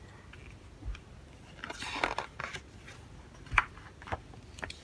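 A page of a hardcover picture book being turned by hand: a soft paper rustle about two seconds in, followed by a few faint clicks as the page is laid flat.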